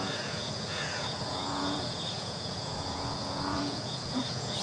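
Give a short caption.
A steady chorus of trilling insects.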